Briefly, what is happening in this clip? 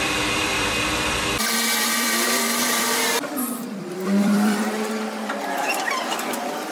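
Metal lathe running as it turns a steel axle shaft, heard in several joined takes.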